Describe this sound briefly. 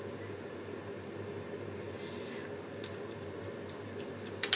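A pot of vegetable broth boiling on a gas burner: a steady low hum and hiss.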